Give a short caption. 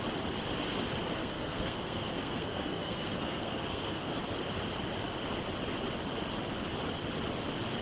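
Fast creek water rushing over rocks through whitewater rapids: a steady, unbroken roar with an even high hiss on top.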